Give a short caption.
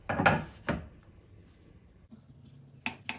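Kitchen knife chopping on a wooden cutting board.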